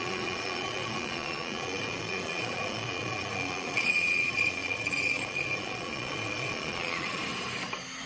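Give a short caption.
Cordless drill boring a 1-inch hole through 3/4-inch MDF with a spade bit. It starts with a quick string of short stuttering bursts.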